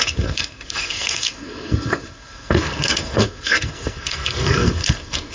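Paper rustling and sliding as a flap is folded over and pressed down flat by hand, with a few short crisp crackles of the paper about three seconds in.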